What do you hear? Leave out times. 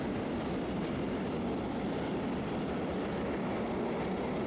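E6ACTd (Newag Dragon) electric freight locomotive passing at speed.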